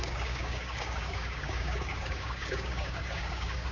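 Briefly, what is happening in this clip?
Water running and trickling steadily in a covered roadside drainage ditch, with a low rumble underneath and a few small clicks.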